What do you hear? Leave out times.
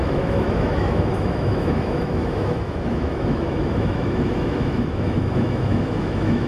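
Class 390 Pendolino electric train approaching and running in alongside the platform. Its noise builds steadily as it nears, with a whine that rises and falls.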